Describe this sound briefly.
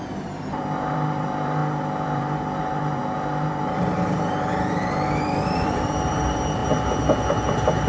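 Whirlpool front-loading washing machine on spin.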